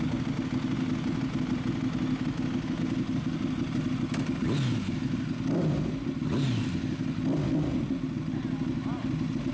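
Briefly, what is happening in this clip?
Sport motorcycle engines idling steadily.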